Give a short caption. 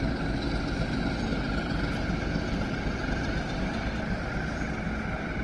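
Railway diesel engine running steadily.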